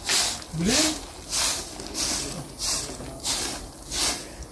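Straw hand broom sweeping dry, dusty dirt ground in regular swishing strokes, about one and a half a second.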